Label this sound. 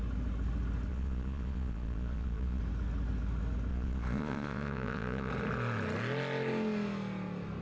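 sports car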